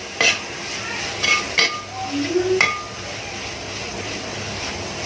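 Tomatoes and onion masala sizzling and frying in a metal pan while a metal spoon stirs them. Three sharp clinks of the spoon against the pan ring briefly over the steady sizzle.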